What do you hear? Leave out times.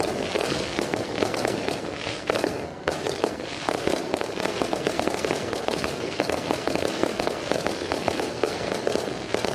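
Fireworks display: shells bursting in a dense, unbroken barrage of rapid pops and bangs.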